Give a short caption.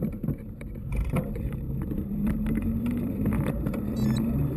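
Rumble of wind and road noise with scattered knocks and rattles from a mountain bike riding downhill on a paved alpine road.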